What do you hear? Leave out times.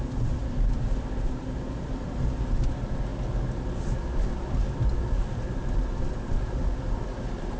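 Low, steady rumble of a car's tyres and engine heard from inside the cabin while driving on wet city streets.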